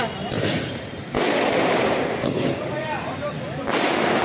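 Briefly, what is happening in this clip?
Fireworks going off: a string of about nine loud bangs at uneven intervals, each trailing off with a rumbling echo.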